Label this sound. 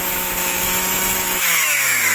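brush cutter engine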